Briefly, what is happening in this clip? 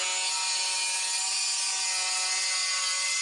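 A cordless drill briefly bores a starter hole through the chipboard skin of a hollow honeycomb-core door.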